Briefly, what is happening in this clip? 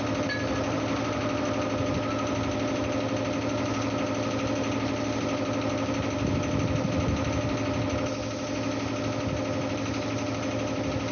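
Air compressor running steadily with a constant machine drone.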